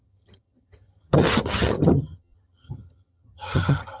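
A loud, breathy burst of a person's voice on the call microphone, about a second long, a little over a second in, with a shorter one near the end.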